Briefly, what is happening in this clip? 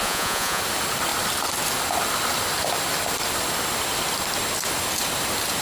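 Raccoon eating crackers, with scattered, irregular crisp crunches and clicks over a steady hiss.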